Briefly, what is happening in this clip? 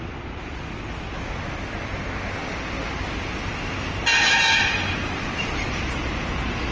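Horn of an approaching CPTM electric commuter train.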